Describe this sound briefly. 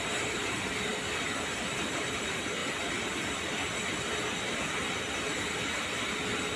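Textile mill machinery, warp knitting machines, running with a steady, dense mechanical clatter.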